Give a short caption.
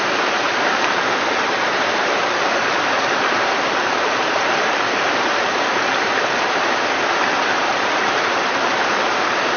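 A small waterfall: a thin curtain of water falling onto rocks and into a pool, splashing in a steady, unbroken rush.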